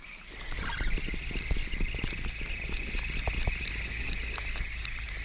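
Spinning reel being cranked to retrieve the line, a steady whir that starts about half a second in, with rain falling as many light ticks and a low rumble underneath.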